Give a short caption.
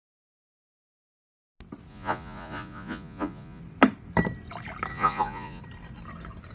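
Water poured from a plastic bottle into a tall glass, among many sharp clicks and knocks as the bottle, the glass and a plastic tube of effervescent vitamin tablets are handled on a wooden table.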